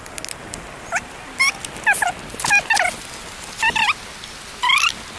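A series of short, high, wavering animal calls, repeated every half second to a second.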